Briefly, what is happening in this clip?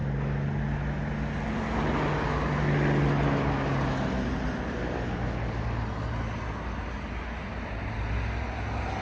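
Piston-engined propeller aircraft flying overhead: a steady engine drone with several pitched tones that slowly shift as the planes move.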